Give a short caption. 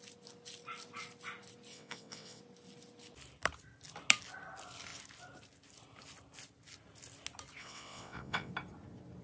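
A spoon knocking and clinking against a glass mixing bowl as cooked rice is stirred into a pepper and tuna sauce: scattered sharp clicks, a few of them loud, over a faint steady hum.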